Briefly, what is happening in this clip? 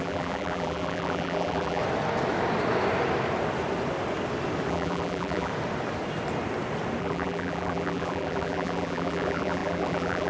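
Steady hiss-like background noise of a large, mostly empty airport terminal hall.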